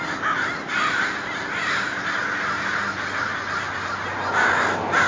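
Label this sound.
crow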